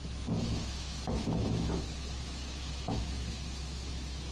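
Spiced potato pieces sizzling steadily in a nonstick frying pan with a little water just added, while a silicone spatula stirs them and knocks against the pan a few times, about half a second, a second and a half and three seconds in.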